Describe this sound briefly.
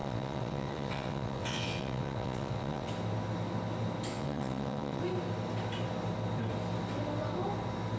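Cutlery clinking and scraping on plates during a meal.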